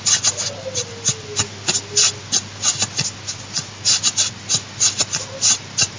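A faint, irregular run of light clicks and taps, a few each second, with no speech.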